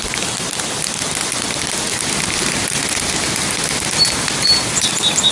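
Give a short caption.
Campfire of burning wood crackling steadily, with frequent sharp pops and snaps over a soft hiss.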